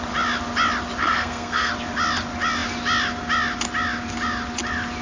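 An animal calling a long, even run of short, harsh notes, about two and a half a second, that fades out near the end. There are a couple of faint ticks late on.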